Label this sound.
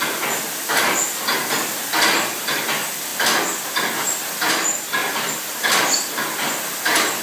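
stamper battery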